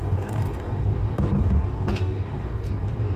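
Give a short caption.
Hot water pouring from a kettle into a glass measuring jug.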